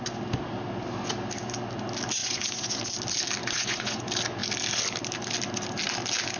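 A Magic: The Gathering booster pack's foil wrapper crinkling and tearing as it is ripped open by hand. A dense crackle starts about two seconds in and eases off near the end.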